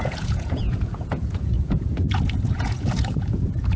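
Wind buffeting a phone's microphone in a low, steady rumble, with scattered sharp clicks through it.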